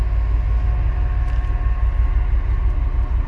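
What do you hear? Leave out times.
Steady low rumble with a constant droning hum from the cable-laying ship Cable Retriever's machinery as it moves through the harbour channel. Wind buffets the microphone underneath.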